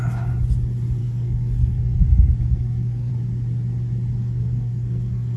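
Steady low hum with a low rumble beneath it, and a few soft bumps about two seconds in.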